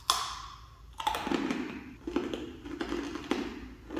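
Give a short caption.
Hard candy being bitten and crunched between the teeth close to the microphone.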